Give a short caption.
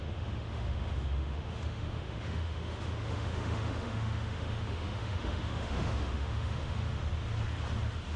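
Wind buffeting the microphone in a steady low rumble, with a rushing wash of river water from a passing tour boat's wake.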